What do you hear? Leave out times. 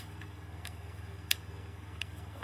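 AJELU cordless electric dog clipper running with a steady buzz while trimming a dog's fur.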